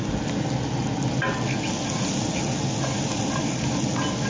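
Sliced onions sizzling steadily in olive oil in a Finex cast iron skillet while a wooden spoon stirs them, scraping and tapping on the pan, with one sharper knock about one and a half seconds in.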